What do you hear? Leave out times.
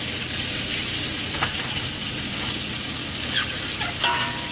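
Cornstarch-battered pork spare ribs deep-frying in hot canola oil: a steady sizzling hiss.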